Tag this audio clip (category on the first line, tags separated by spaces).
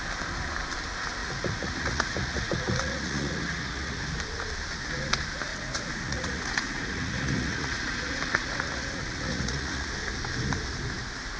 Soundscapes > Nature
phenological-recording soundscape data-to-sound raspberry-pi alice-holt-forest sound-installation